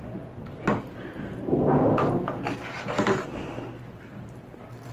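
A plastic spoon stirring thick tomato-and-cream sauce in an aluminium pot: soft scraping with three light knocks against the pot, about a second apart.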